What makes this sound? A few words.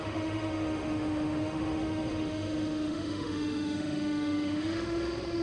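drone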